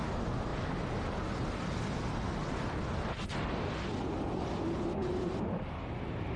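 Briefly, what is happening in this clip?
Steady rush of wind buffeting a camera's microphone during a high-speed wingsuit flight close to a rock face.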